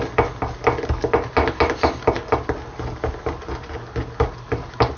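A spoon stirring a thick mix in a small mixing bowl, making quick, uneven clicks and taps against the bowl. The tapping thins out for a couple of seconds, then picks up again near the end.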